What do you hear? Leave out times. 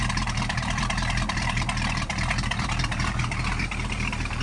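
1976 MerCruiser 233 marine Ford 302 V8 running steadily on a test stand, its exhaust coming straight out of open rubber exhaust hoses.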